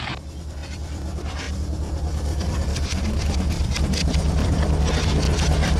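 Storm noise on the deck of a fishing boat at sea: wind, sea and spray with a deep rumble underneath that grows louder. The sound changes abruptly about half a second in.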